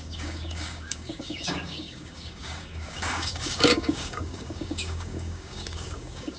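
Wood fire crackling under an iron tawa while a flatbread cooks and is pressed down with a cloth, with birds chirping in the background. A sharp knock about three and a half seconds in.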